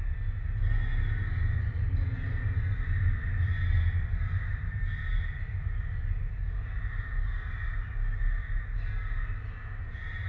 Utena, Lithuania, metalic fence
contact microphones on metalic fence surrounding construction zone. almost windless evening. litle pine forest with hundreds of crows is near. on the other side - a street and it's transport drone
27 March 2014